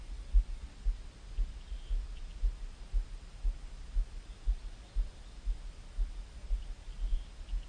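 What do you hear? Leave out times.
Wind buffeting the microphone.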